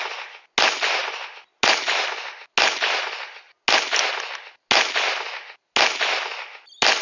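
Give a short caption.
Ten shots from a Volquartsen Black Mamba .22 LR semi-automatic pistol firing CCI Mini Mag 40-grain high-velocity rounds.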